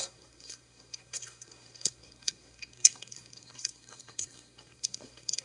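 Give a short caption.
Close-up eating sounds of dahi vada eaten by hand: wet chewing and lip smacking with scattered sharp clicks and a few louder wet bursts.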